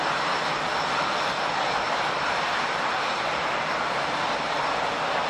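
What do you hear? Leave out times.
Airbus A320-214's CFM56 turbofan engines running at idle, a steady jet noise with a faint high whine.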